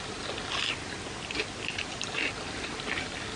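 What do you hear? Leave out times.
Close-miked biting and chewing of a crisp-edged hotteok, a Korean sweet filled pancake.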